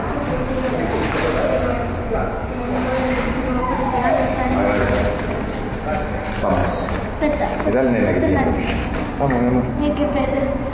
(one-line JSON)
{"title": "Ascoli Piceno AP, Italia - wld - in the chiostro", "date": "2013-07-18 18:07:00", "description": "in the cloister of the Palace of the Captains, the town hall of the city\nEdirol R-09HR", "latitude": "42.85", "longitude": "13.58", "altitude": "162", "timezone": "Europe/Rome"}